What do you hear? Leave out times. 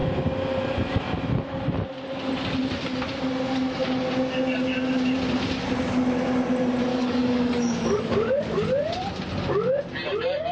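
Fire engine on an emergency run.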